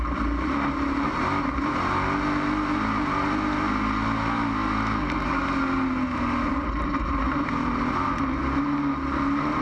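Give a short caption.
Dirt-track race car's engine at racing throttle, heard from inside the car, its note rising and falling as the driver lifts and gets back on the throttle through the turns.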